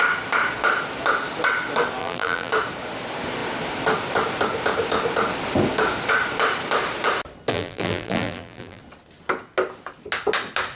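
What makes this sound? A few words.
hammer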